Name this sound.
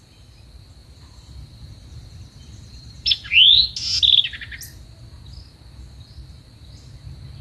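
songbird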